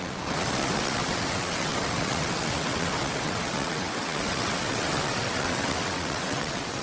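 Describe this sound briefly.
Steady rushing of ocean surf breaking on the rocks, swelling and easing a little, with some wind.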